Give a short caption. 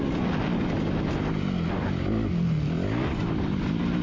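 Carbureted 2011 Yamaha YZ250F's single-cylinder four-stroke engine, recorded on the bike while riding, revving up and falling back over and over as the throttle is opened and closed.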